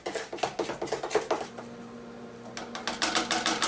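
Cornbread batter being beaten fast in a mixing bowl, the utensil clicking against the bowl about eight times a second. The beating pauses for about a second midway, then starts again.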